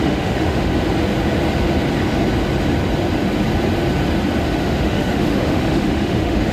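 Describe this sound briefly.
Steady cabin noise of an Airbus A320-232 in flight, heard from a window seat beside its IAE V2500 engine: a loud, even rumble of engine and airflow with faint steady whines above it.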